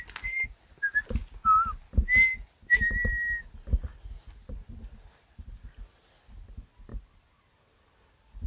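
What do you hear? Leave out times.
Someone whistling a loose string of notes, some held and some sliding up or down, over a steady high hiss of insects, with footsteps thudding through grass.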